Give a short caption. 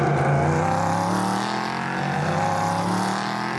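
Endurance race cars (LMP2 and LMP3 prototypes and GTE cars) accelerating hard on track, engine pitch climbing and dropping sharply at each upshift, one car after another.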